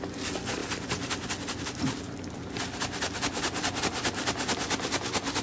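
Dried parsley being shaken from a plastic spice shaker jar: a fast, even rattle of little taps that settles into a steady rhythm about two and a half seconds in.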